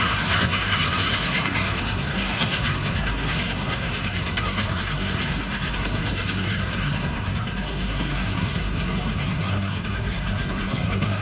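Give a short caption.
Small crawler tractor's engine running steadily under load as it pulls a wheel hay rake through cut hay, with a steady low hum and a noisy mechanical clatter over it.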